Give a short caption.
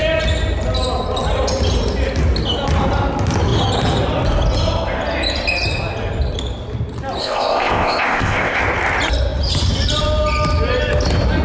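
Live basketball game sounds in a gymnasium: a basketball bouncing on the hardwood floor, with players calling and shouting on court.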